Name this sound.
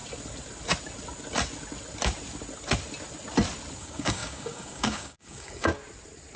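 chopping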